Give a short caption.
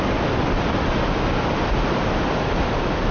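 Sea surf washing in steadily, mixed with wind rumbling on the microphone.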